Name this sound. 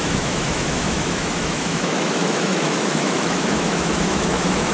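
creek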